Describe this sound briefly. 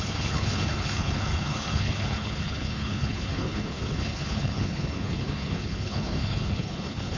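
Wind buffeting the microphone in a steady low rumble, with a distant light propeller aircraft's engine faint underneath.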